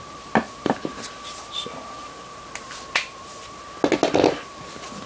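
Folding knives handled on a wooden board: scattered light clicks and taps, then a quick cluster of louder clacks about four seconds in as one knife is picked up.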